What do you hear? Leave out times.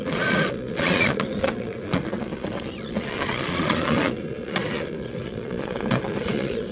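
1/10 scale RC rock crawler's electric motor and gears whining steadily as it crawls up a tight rock crack, with frequent sharp clicks and knocks of its tyres and chassis against the rock.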